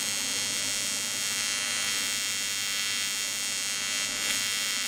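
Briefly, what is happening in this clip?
AC TIG welding arc from a Lincoln Square Wave TIG 200 on an aluminum boat hull, a steady, high, even buzz.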